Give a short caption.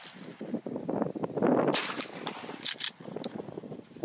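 Gunshots from a 20-gauge Mossberg pump-action shotgun and the range around it: a string of sharp reports, several coming in quick pairs.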